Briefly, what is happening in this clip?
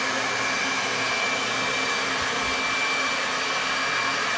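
Handheld hair dryer running: a steady rush of blown air with a thin, steady high whine.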